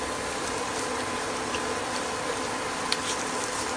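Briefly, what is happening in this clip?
Grated beetroot and a freshly added egg frying in a nonstick pan with a steady sizzle.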